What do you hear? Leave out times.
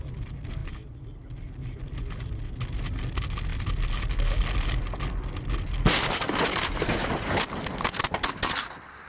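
Car road and tyre noise heard from inside the cabin.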